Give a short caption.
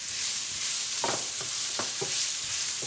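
Chopped red onions sizzling in hot oil in a stainless steel pan while a wooden spatula stirs them, scraping and knocking against the pan.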